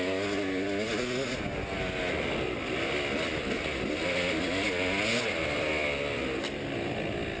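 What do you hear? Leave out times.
Yamaha dirt bike engine revving up and down with the throttle while the bike climbs a rocky trail, its pitch rising and dropping again and again, heard from on the bike. A few sharp knocks come through over the engine.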